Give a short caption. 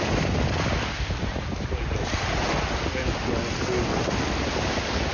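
Small waves breaking and washing up a sandy beach, with wind buffeting the microphone.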